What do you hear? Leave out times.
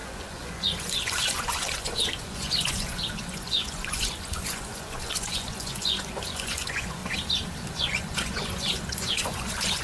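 Ducks bathing in a shallow water-filled trough: water splashing and sloshing as they dip and shake, many small irregular splashes with drips and trickles throughout.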